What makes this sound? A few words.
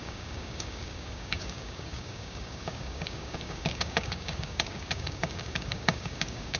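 spatula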